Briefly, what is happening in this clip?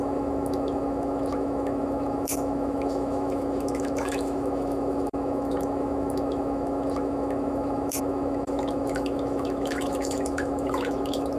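Stainless-steel nail nippers snipping through a thick toenail.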